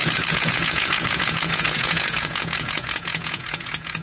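A faint, fast, even clicking, about ten clicks a second, fading away over several seconds, with a faint low hum beneath it.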